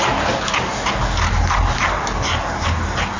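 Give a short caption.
Red-handled dressmaking scissors cutting through ankara cotton wax-print fabric.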